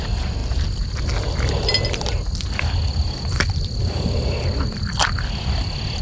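A knife cutting through a strip of pez diablo (armored sailfin catfish) for bait, with a few sharp clicks and scrapes. Under it, a steady high-pitched insect buzz and low wind noise.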